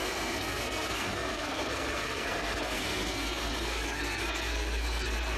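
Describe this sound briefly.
Hand-held hair dryer running steadily, blowing on hair being styled over a round brush, with a faint wavering whistle in the rush of air.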